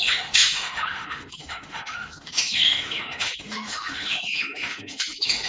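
Several budgerigars (budgies) chattering: rapid, overlapping high-pitched calls in irregular bursts, starting just after the beginning.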